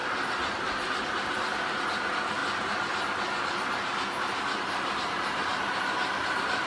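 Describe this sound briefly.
Several electric model trains running at once on a layout, a steady, even running noise of metal wheels and motors on the track.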